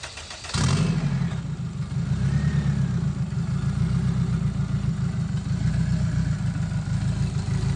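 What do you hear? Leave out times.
Turbocharged Honda K24 inline-four in a Civic EG hatchback on its first start-up.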